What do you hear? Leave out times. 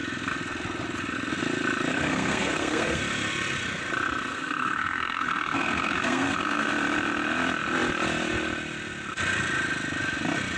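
Dirt bike engine revving up and easing off again and again with the throttle while riding a rough trail, with scattered knocks and rattles as the bike crosses bumps.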